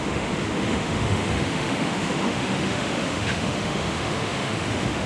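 Strong wind rushing through the leaves of tall trees and banana plants, a steady, even rush of foliage noise.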